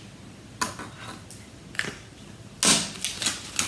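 A few faint clicks and taps from a marker and a ring binder being handled. About three seconds in comes a short, louder rustle of paper as a sheet is lifted and flipped over in the binder, followed by a few light taps.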